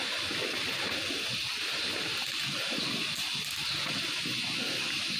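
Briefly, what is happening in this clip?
Outdoor walking ambience on a grassy mountain trail: a steady rushing hiss with irregular low scuffs and thumps of footsteps on the dirt path, and a faint high steady whine behind it.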